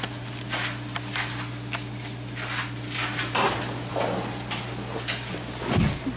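Scattered clinks and knocks of pans and utensils in a home kitchen over a steady low hum, with a heavier thump about five and a half seconds in.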